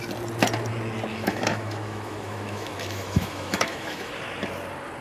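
A handbike's front wheel being worked on by hand: a few sharp clicks and knocks of metal parts, over a steady low hum.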